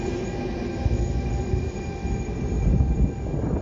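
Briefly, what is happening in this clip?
A train moving along the tracks with its wheels squealing on the rails.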